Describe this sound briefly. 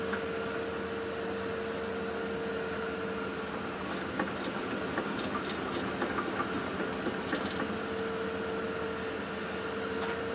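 Hydraulic excavator's engine and hydraulics running under load, heard from inside the cab, with a steady whine over a constant hum as the boom and bucket move sand.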